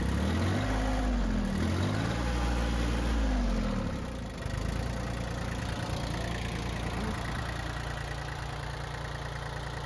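Iseki Landhope 147 compact tractor's three-cylinder Mitsubishi diesel revved up twice and let fall back, then settling to a steady idle.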